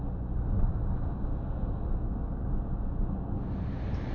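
Steady engine and road noise heard inside a vehicle's cab while driving. Near the end it changes abruptly to a brighter, hissier background.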